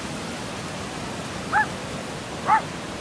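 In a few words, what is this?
dog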